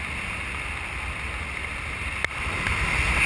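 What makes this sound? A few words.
wind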